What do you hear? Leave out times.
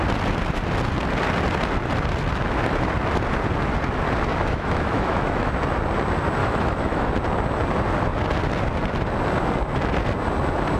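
Steady rush of wind buffeting the onboard GoPro's microphone on a HobbyKing SkyEye electric FPV plane in flight, mixed with the plane's motor and propeller running, with a faint high whine held throughout.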